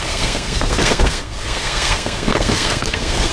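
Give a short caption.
Rustling and crinkling of plastic bags and cardboard, with irregular small knocks, as hands rummage through a box of discarded items.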